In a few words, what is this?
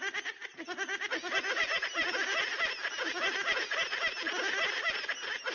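laughter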